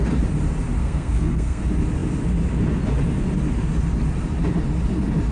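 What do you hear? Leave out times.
JR West 221 series electric multiple unit running along the line, heard from inside the passenger car: a steady low running noise from wheels, track and traction gear.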